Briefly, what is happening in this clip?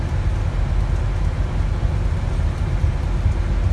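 Steady low engine and road rumble inside an Alexander Dennis Enviro400 MMC double-decker bus on a Scania chassis, heard from a passenger seat, with a few short knocks and rattles from the body.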